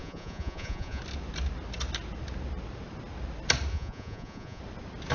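Light clicks and taps of a plastic blender pitcher and lid being handled and fitted, with one sharp click a little before three and a half seconds in. Near the end the blender motor starts up and runs loud and steady.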